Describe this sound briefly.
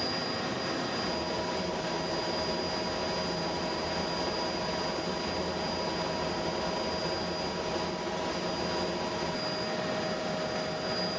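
Helicopter heard from inside the cabin: steady engine and rotor noise with a high, even whine.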